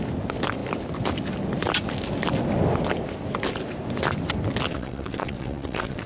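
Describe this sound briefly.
Boots walking on bare lake ice.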